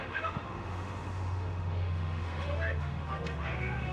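Footballers' shouts and calls carrying across an open pitch, over a low rumble that swells in the middle and fades near the end.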